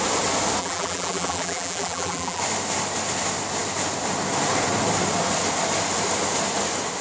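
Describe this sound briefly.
Floodwater swishing and splashing under a truck's tyres as it drives through a flooded road, heard from inside the cab over the low, steady hum of its engine. The water noise swells and fades several times.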